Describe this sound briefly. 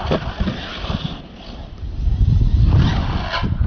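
Arrma Typhon 6S RC buggy jumping and landing badly: its brushless motor whines and the chassis knocks against the ground several times, over wind rumble on the microphone.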